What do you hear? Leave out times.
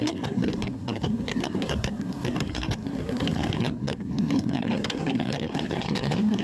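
Longboard's urethane wheels rolling fast on a concrete sidewalk, heard from right under the deck: a steady gritty rumble with frequent sharp clicks.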